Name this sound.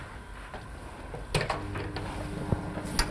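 oven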